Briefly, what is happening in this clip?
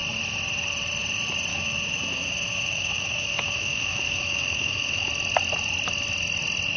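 Steady chorus of insects, crickets and the like, trilling in an unbroken high tone.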